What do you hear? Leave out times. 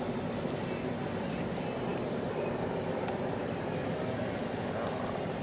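A steady, distant engine drone over a noisy outdoor background.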